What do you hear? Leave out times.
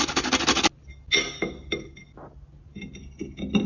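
Cocktail being mixed by hand.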